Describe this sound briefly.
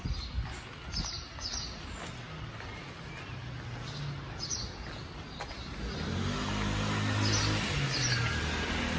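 Street ambience with a motor vehicle passing by.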